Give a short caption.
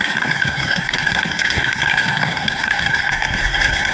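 Underwater ambience picked up by a submerged camera.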